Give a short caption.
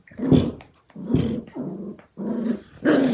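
Australian Cattle Dog puppies growling at play.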